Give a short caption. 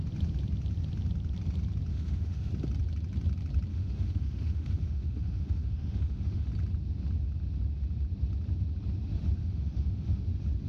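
Steady low rumble inside the cabin of an Airbus A380 during takeoff, from its four turbofan engines and the airframe.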